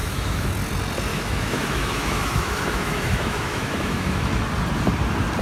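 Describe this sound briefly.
Steady outdoor city traffic noise.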